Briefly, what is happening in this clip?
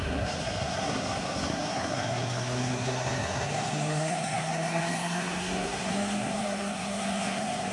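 Ford Super Duty diesel drag truck launching and accelerating hard down the strip.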